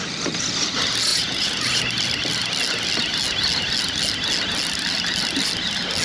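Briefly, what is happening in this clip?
Fishing reel's drag buzzing with rapid, even ticks as a hooked fish pulls line against the bent rod.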